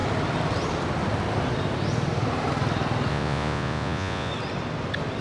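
Steady outdoor background noise with a continuous low rumble, like distant engine traffic, and a few faint high chirps. A single sharp click near the end.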